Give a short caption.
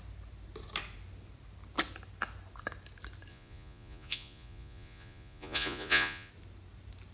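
Hands handling a plastic slime container and clear blue slime: scattered small clicks and taps.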